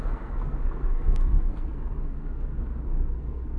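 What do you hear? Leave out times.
Car engine and road rumble heard from inside the cabin as the car pulls out of a parking space and drives off.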